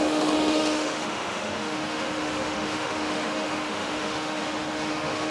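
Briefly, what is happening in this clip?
Case IH sugarcane harvester running under test as it drives.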